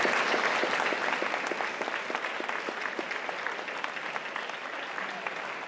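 Audience applauding, loudest at first and slowly dying down.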